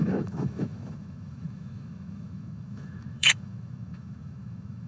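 A camera shutter sound, one short sharp click about three and a half seconds in, over a steady low rumble, with a few soft knocks in the first second.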